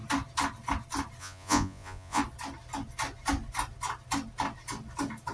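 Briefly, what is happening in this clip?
Kitchen knife chopping food on a wooden cutting board.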